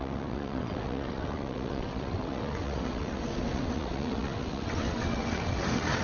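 Shinkansen station platform ambience: a steady train rumble and hum that grows louder toward the end.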